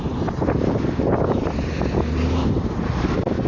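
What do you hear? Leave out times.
A bus running on the road: a steady low engine and road rumble, with wind buffeting the microphone.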